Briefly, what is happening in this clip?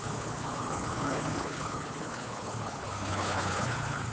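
A motor vehicle passing by on the street.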